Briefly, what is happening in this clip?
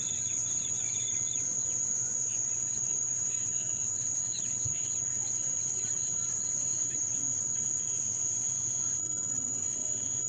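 A continuous high-pitched whine held at one steady pitch, like an insect's trill.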